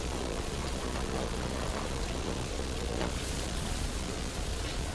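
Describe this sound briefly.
Battered Korean fritters (twigim) deep-frying in a large steel vat of hot oil: a steady, rain-like sizzle of bubbling oil.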